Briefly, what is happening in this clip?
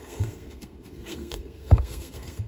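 Hands handling an ASICS Kinsei Blast running shoe: soft rustling and scuffing of the knit upper and laces, with scattered light knocks.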